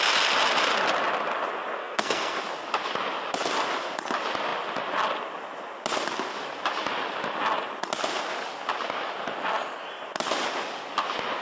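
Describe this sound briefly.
A 25-shot fireworks cake fires shot after shot.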